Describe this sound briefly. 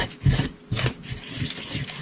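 A knife stirring and scraping Bondo body filler into its red cream hardener on a mixing board.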